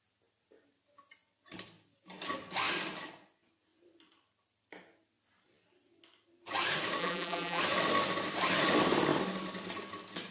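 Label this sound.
sewing machine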